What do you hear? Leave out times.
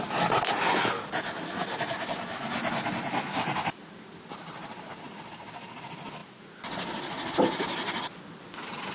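Pencil scratching across paper in a run of irregular strokes, some short and some drawn out, broken by brief pauses and abrupt stops.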